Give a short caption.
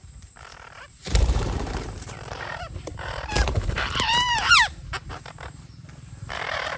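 Parakeets squawking.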